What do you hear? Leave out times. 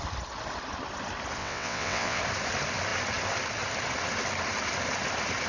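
Small waterfall pouring over a rock ledge into a creek pool.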